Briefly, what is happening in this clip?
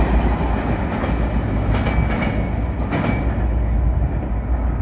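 Caltrain passenger train of gallery bilevel cars rolling along the platform, with its EMD F40PH diesel locomotive pushing at the rear: a steady low engine hum under the rumble of wheels on rail.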